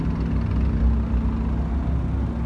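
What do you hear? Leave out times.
A large engine running steadily at idle, a low, even hum.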